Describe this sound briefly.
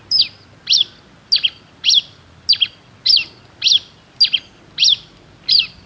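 Caged grey pileated finch singing.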